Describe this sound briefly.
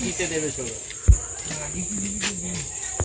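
Insects droning steadily at one high pitch in the background.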